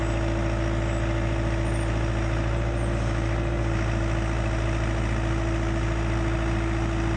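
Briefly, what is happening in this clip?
1997 New Holland Ford 555E backhoe loader's four-cylinder diesel engine running steadily while the loader arms and backhoe boom are worked.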